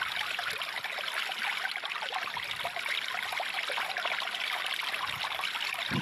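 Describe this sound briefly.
Shallow stony stream close by, water trickling and babbling over rocks in a steady rush.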